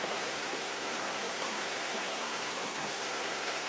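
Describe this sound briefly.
Shallow, stony forest stream running with a steady rush of water.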